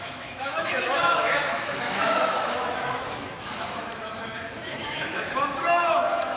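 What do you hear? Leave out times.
People talking.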